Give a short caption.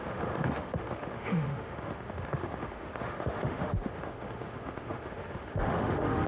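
An early open motor car's engine rattling along, heard on a worn early-1930s sound-film track with heavy crackle and hiss.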